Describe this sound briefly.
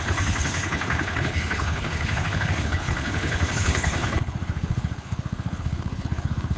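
Heavy rain hissing steadily over a low, evenly pulsing engine rumble, like a small motorbike engine running.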